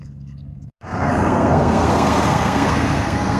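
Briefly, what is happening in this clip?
Road traffic.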